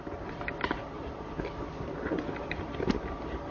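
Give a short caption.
Handling noise: clothing rustling close to a handheld camera, with scattered light knocks and clicks.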